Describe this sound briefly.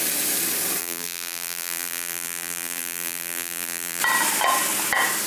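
Tied beef striploin roast searing in a very hot pan of oil.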